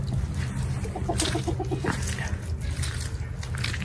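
Chickens clucking softly, with a quick run of short low clucks between one and two seconds in.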